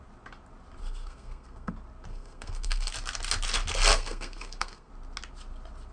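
Trading cards and foil pack wrappers being handled: soft rustling and clicks, then a dense burst of crisp crinkling and tearing from about two and a half to four and a half seconds in.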